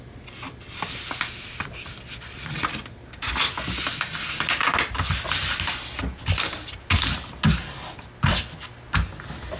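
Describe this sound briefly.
Sheet of printer paper being folded diagonally by hand on a tabletop: irregular rustling and sliding of the paper.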